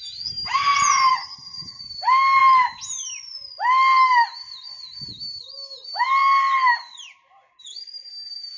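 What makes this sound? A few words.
human calling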